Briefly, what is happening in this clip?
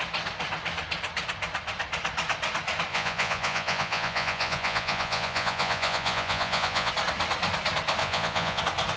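WW&F No. 9, a two-foot-gauge 0-4-4T Forney steam locomotive, working a train with rapid, even exhaust chuffs, growing steadily louder as it approaches.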